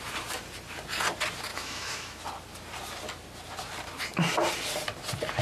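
Paper pages of a coloring book being turned by hand: soft rustling, with a sharper, louder page flip about four and a half seconds in.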